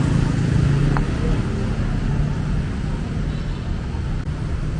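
Street traffic: motor vehicle engines running with a steady low rumble, a little louder in the first second or so.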